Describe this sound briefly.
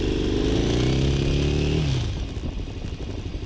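2006 KTM 990 Super Duke's V-twin engine running as the bike is ridden at low speed.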